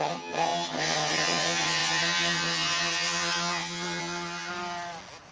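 Small two-stroke youth motocross bikes at full throttle: in the first second several engines rev up and down together, then one engine holds a steady high-revving note for about four seconds and fades away near the end.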